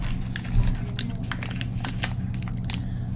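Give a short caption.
A small paper snack packet being handled and crinkled: a run of irregular crackles and rustles.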